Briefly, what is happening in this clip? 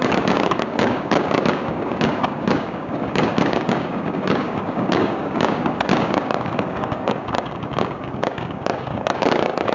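Fireworks going off in a continuous barrage: dense, rapid crackling and popping with no pause.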